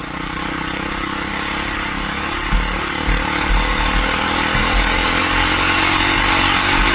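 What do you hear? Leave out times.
Dirt bike engine running and changing revs as the bike rides over rough dirt, the pitch rising and falling repeatedly. Irregular low buffeting from wind on the helmet-mounted microphone runs through it.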